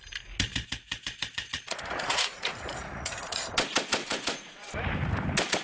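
M2 Browning .50-caliber heavy machine guns firing in short bursts at about seven rounds a second. Three main bursts, the first of about eight rounds and the others of about five, with rumbling echo in the pauses between.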